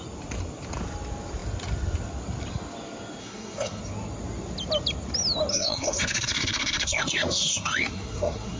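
A small dark caged songbird singing: a few sweeping whistled notes about halfway in, then a loud, rapid, buzzy trill lasting about a second and a half, followed by a few last notes.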